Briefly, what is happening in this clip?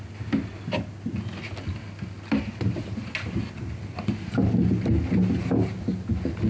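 Labrador puppies scuffling and tussling on a sheet.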